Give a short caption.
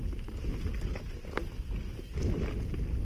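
Wind buffeting the microphone of a mountain bike rider's camera at speed, mixed with tyres rumbling over a dirt trail and knocks and rattles from the bike over bumps.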